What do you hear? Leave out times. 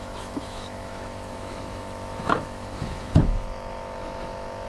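Small battery-powered aerator pump on a live-shrimp bait cooler buzzing steadily.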